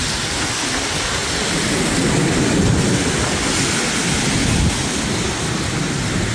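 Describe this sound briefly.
Heavy rain pouring down.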